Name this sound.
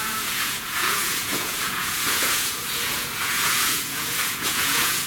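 mop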